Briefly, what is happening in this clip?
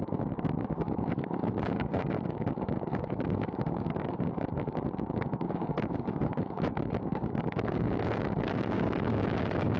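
Bicycle tyres rolling over a rough dirt road, heard through a bike-mounted camera: a steady rumble and hiss with frequent rattling clicks from bumps, mixed with wind on the microphone.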